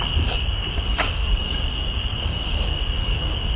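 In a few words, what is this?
footsteps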